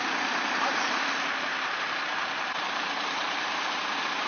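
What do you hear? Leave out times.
Recovery truck's diesel engine running steadily, powering the crane as it hoists a wrecked car onto the flatbed.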